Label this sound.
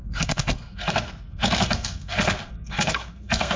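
airsoft gun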